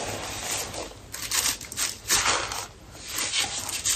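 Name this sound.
hand handling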